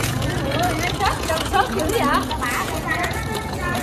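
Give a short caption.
Indistinct voices talking in the background over a low, steady rumble of street traffic.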